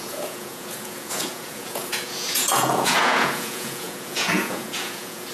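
Kitchen handling noise: a short sliding scrape with a knock about two and a half seconds in, and a lighter knock about a second and a half later.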